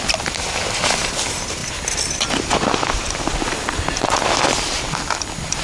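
Irregular crunching and clicking of packed snow and ice as a person crouched on a frozen lake shifts about and handles ice-fishing tackle, with no steady rhythm.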